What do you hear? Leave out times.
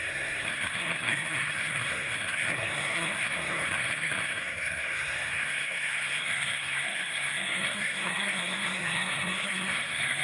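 Quadcopter's motors and propellers running, heard through the camera mounted on the quad itself. There is a steady buzz whose pitch shifts up and down several times as the throttle changes.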